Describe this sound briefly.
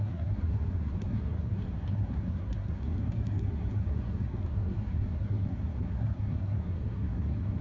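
A steady low rumble.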